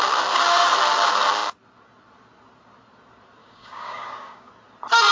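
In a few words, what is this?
trombone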